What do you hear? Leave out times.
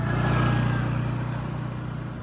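A motor vehicle passing on the road.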